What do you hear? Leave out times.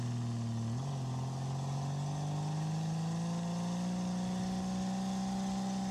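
Ford XF Falcon ute's straight-six engine revving hard through a burnout, spinning the rear tyres.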